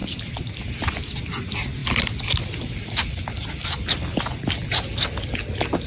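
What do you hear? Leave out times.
A skunk chewing watermelon close up, with a faint run of small wet clicks and crunches from its mouth.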